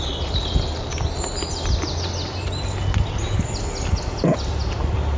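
Forest birds calling in quick runs of high, rapid chirps, over a steady low outdoor hum. A single short thump about four seconds in is the loudest sound.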